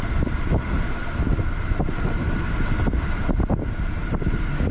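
Pickup truck driving slowly across wheat stubble: steady rumbling tyre and engine noise with occasional knocks from the rough ground, and wind buffeting the microphone.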